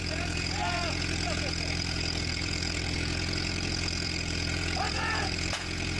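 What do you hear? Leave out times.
Portable fire pump's engine running steadily at idle.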